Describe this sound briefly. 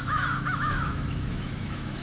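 Crows cawing.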